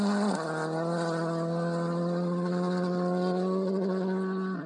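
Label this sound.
rally car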